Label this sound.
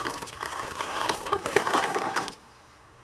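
toy tricycle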